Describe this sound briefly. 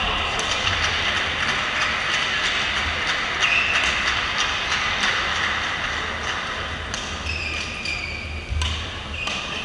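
Badminton play in a sports hall: rackets striking the shuttlecock as scattered sharp knocks, and shoes squeaking in short high chirps on the court floor.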